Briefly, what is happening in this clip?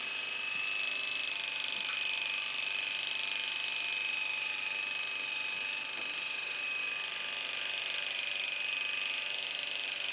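Electric pet clipper running with a steady high-pitched whine as its blade shaves the fur on a dog's ear and head.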